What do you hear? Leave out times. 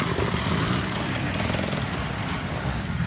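Several dirt bike engines revving up and down, pitch rising and falling quickly as riders race past through ruts and over jumps.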